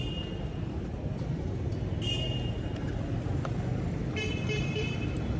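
Steady road-traffic rumble with car horns honking three times: once at the start, once about two seconds in and once near the end.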